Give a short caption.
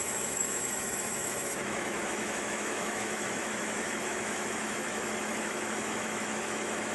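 Large log band saw running, its band blade ripping lengthwise through a big squared timber log: a loud, steady machine noise with a constant low hum.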